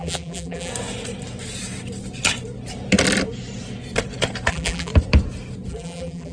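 Spice shaker jars being handled and opened: sharp clicks and taps of plastic shaker lids and jars, with a short rattling shake of seasoning about three seconds in and a run of light clicks after it.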